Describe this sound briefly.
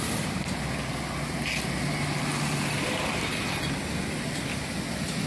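City street traffic: car and motorcycle engines running and passing as a steady low rumble.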